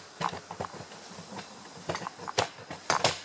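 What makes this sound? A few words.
clinking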